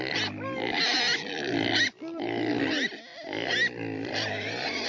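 Several Idaho pasture pigs grunting and squealing almost without a break. These are hungry pigs calling to be fed.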